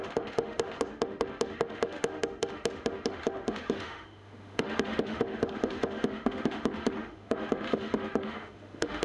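Toothed metal meat-tenderiser hammer tapping rapidly on frozen fish cutlets on a cutting board, about five light strikes a second, with short breaks about halfway through and near the end. The pounding softens the frozen bait.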